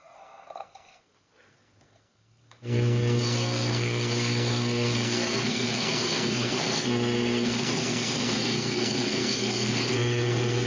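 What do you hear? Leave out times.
Abrasive disc spun by an electric motor grinding high-carbon railroad-spike steel, cutting a knife blade to its marked outline: a steady motor hum under a loud, continuous grinding hiss.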